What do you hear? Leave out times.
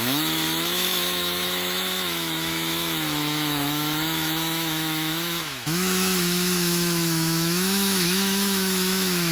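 Stihl MS 462 two-stroke chainsaw at full throttle, cutting into the base of a large spruce being felled.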